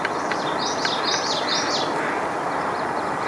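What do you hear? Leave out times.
Small songbirds chirping in several short bouts of high calls over a steady hum of outdoor background noise.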